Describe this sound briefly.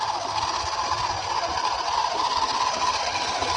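Small electric gear motor of a homemade RC dump truck whirring steadily as it drives under a full load of mangoes.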